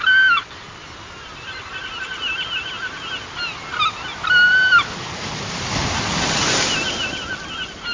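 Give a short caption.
Birds calling repeatedly.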